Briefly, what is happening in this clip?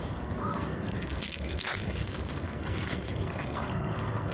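Plastic bubble wrap crinkling and crackling as hands pull and handle it around a boxed TV box, with several sharp crackles.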